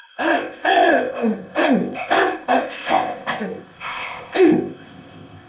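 A person coughing repeatedly: a fit of about ten short, throaty coughs over some four seconds, starting about half a second in.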